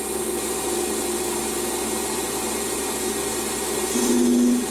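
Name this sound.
metal lathe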